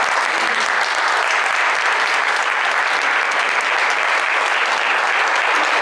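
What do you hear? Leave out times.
Audience applauding: many hands clapping in a steady, dense, unbroken round of applause.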